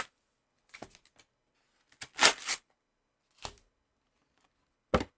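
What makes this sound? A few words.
card packs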